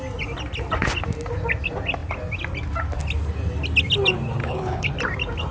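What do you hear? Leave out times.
A flock of young chickens peeping and clucking nonstop while they feed, with many short, high chirps overlapping and scattered sharp clicks.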